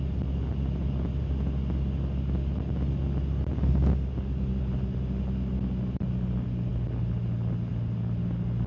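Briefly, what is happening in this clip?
A Cessna 152's four-cylinder Lycoming O-235 engine and propeller droning at a steady pitch in cruise flight, heard from inside the cockpit. A louder rushing hiss comes and goes several times over it.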